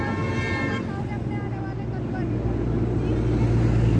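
A horn sounds one steady toot for about a second, then stops, leaving outdoor background noise with a low rumble that grows near the end.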